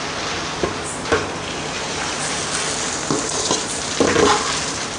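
A few light knocks and clinks of a steel ladle while dosa batter is scooped and poured onto a tawa, the busiest cluster a little past four seconds in, over a faint steady hiss.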